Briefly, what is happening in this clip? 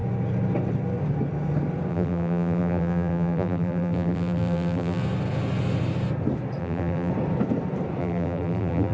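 Diesel express railcar heard from inside the cabin while under way: a steady low engine drone over the rumble of wheels on rail.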